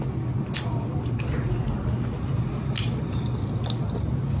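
Close-up mouth sounds of someone eating sauce-covered chicken wings: quiet chewing with three sharp wet smacks, about a second in, midway and near the end, over a low steady hum.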